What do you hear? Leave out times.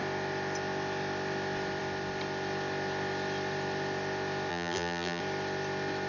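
Metal brake pad clips being pressed onto a caliper carrier, giving a few short clicks, over a steady machine hum.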